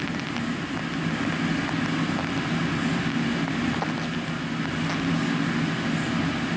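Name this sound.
machine hum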